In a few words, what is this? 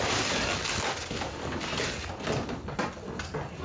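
plastic sheet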